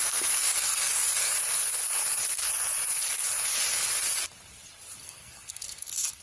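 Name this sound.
sizzling food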